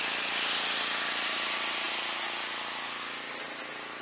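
Portable generator engine running steadily under load, powering the air conditioner and well pump; it grows fainter after about two seconds.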